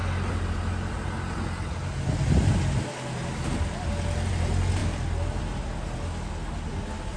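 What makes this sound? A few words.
jeep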